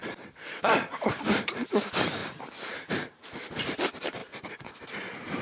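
People breathing hard and gasping in short, uneven puffs, mixed with scattered brief scuffs and knocks.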